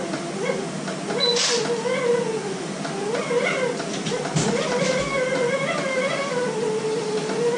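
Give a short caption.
Long, wavering wailing cries like an animal's, one drawn-out phrase after another, rising and falling in pitch.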